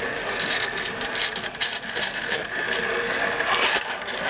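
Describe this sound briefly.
Radio-controlled 6x6 scale crawler truck with a Novak Goat brushless motor, its drivetrain whirring steadily as it climbs over a wooden door threshold, with tyres and chassis scraping and knocking against the sill.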